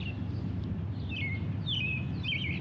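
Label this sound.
bird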